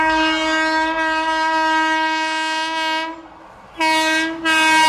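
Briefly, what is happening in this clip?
Train horn on the locomotive of a superfast express sounding a short blast.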